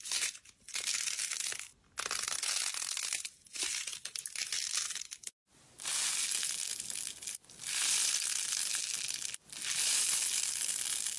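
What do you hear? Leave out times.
Slime being worked by hand.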